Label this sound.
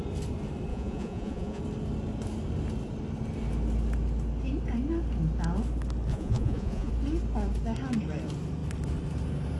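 bus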